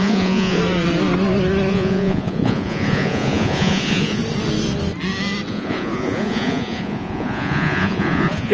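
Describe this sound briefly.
Small two-stroke youth motocross bike engine ridden on a dirt track. The pitch climbs and drops again and again as the throttle is opened and closed.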